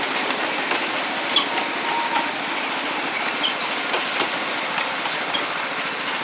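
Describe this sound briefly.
Miniature railway train running along the track: a steady rattle of wheels on the rails, with scattered sharp clicks.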